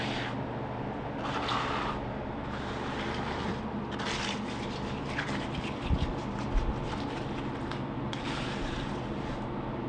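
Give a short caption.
A hand float sweeping over wet concrete, a wet rasping swish that swells and fades with each pass. A steady motor hum runs underneath.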